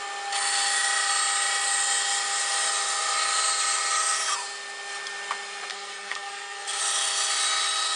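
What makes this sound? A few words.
bandsaw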